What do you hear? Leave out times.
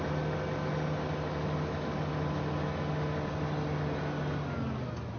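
Caterpillar 637C twin-engine scraper's diesel engine running steadily at raised idle.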